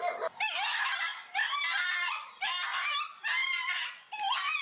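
An animal shrieks loudly and repeatedly, about six high, wavering cries in a row with short breaks between them.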